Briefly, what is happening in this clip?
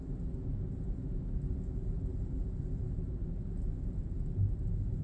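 Steady low rumble of a car driving on city streets, heard from inside the cabin.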